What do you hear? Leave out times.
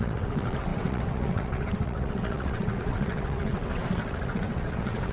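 Steady riverside ambience: wind and moving water with a low engine drone and a steady hum.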